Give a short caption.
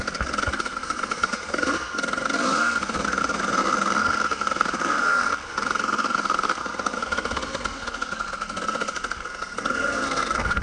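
Kawasaki KDX two-stroke dirt bike engine being ridden on a rough trail, revving up and dropping back again and again as the throttle is worked, with scattered knocks and rattles from the bike over bumps.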